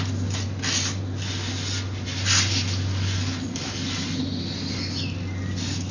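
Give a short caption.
Crackling and rustling as hands wrap and seal an apple tree's chip-bud graft.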